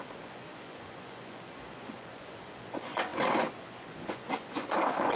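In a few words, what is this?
plastic container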